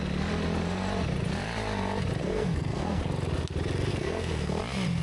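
250cc enduro dirt bike engine revving, its pitch rising and falling several times, with some clatter.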